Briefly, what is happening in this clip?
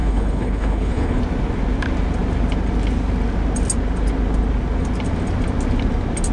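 Steady low rumble of a Mitsubishi Pajero 4WD on the move, heard from inside the cabin.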